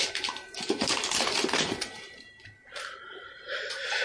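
Plastic screw lid of a MuscleBlaze protein powder tub being twisted open by hand, with irregular crackling and clicking of the plastic, fainter near the end.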